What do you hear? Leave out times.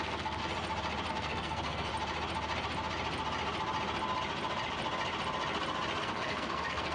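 Electric machinery of a blade-sharpening setup running steadily: the cutter's blade rotor turning, giving an even, rattling mechanical drone with a faint steady hum.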